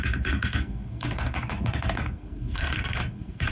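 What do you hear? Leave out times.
Clacky typing on a Tofu65 mechanical keyboard: lubed Gateron milky yellow linear switches on an aluminium plate in an acrylic case, with HK Gaming 9009 keycaps. Rapid runs of keystrokes with a few short pauses.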